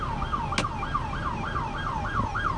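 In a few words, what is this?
police siren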